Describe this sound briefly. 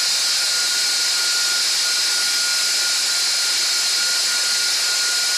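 Vintage electric hammer drill, converted to run on an 18V Milwaukee battery with a rewound armature and permanent-magnet field, running with no load.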